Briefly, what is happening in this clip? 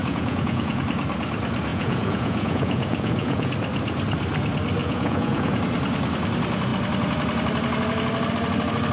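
Diesel engine of a công nông farm vehicle running steadily under test.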